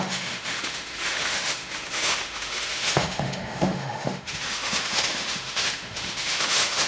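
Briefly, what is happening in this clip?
Aluminium foil crinkling and crackling as it is pressed and folded tight around the edges of a baking dish.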